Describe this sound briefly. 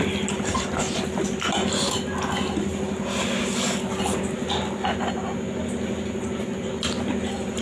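Hand-eating on a steel plate: fingers mixing and scooping rice and mushroom-pea curry, with scattered light clicks and scrapes against the metal plate and chewing between them. A faint steady low hum sits underneath.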